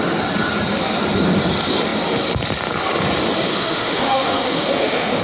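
Wuppertal Schwebebahn suspended-monorail car running along its overhead steel rail: a steady rumbling hiss of wheels on the track.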